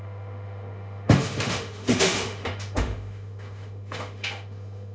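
Metal baking tray being put back into an oven and the oven door shut: a sharp clatter about a second in, then a scrape and a few clunks that die away.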